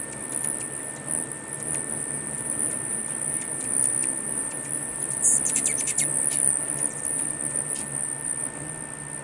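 Many hummingbirds buzzing on the wing around a feeder, under a steady high-pitched whine, with a rapid run of sharp high chips about five and a half seconds in.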